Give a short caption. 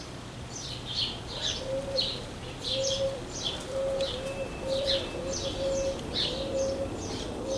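Several small birds chirping, with short high calls scattered throughout.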